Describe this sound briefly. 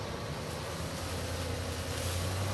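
A motor vehicle's engine running under load as it pulls on a rope tied to an old engine block. Its steady low hum grows louder.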